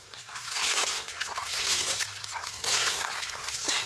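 A hand scraping and scooping wet gravel out of a plastic toy dump truck's bed, with water splashing and trickling in short irregular bursts.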